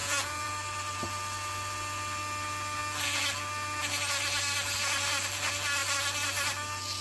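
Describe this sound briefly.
Dremel rotary tool running with a steady high whine.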